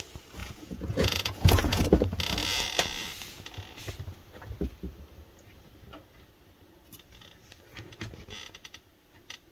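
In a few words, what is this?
rustling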